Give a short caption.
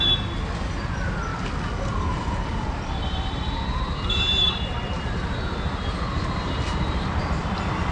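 Busy market street ambience: crowd chatter.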